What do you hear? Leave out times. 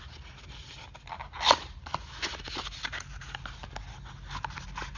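Cardboard watch packaging being handled and opened: scattered scrapes, rustles and taps.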